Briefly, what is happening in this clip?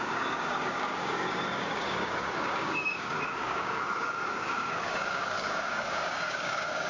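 Steady engine noise of street traffic, a small engine running without a break.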